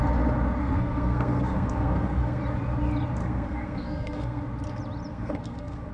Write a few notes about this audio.
recording inside a pipe on a service hatch cover ot the base of one of the stadium's giant lighting poles.